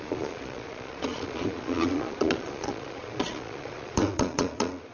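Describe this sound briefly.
A metal spoon stirring chopped okra and tomatoes in a metal pot, scraping the bottom and clinking against the sides in irregular knocks.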